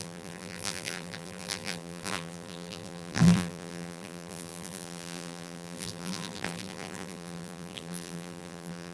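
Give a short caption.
Cardboard pizza boxes and plastic condiment sachets being handled.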